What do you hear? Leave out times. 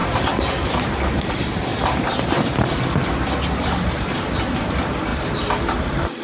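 Ground spice paste frying in hot oil in a wok.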